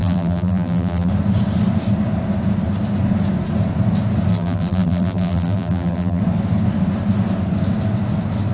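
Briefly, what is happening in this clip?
A cloth rubbing over the finned metal heatsink of a graphics card.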